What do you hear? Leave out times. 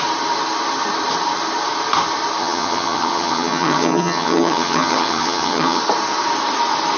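Hot-air rework station blowing with a steady hiss and a faint whine, heating the glue under a shattered phone back glass.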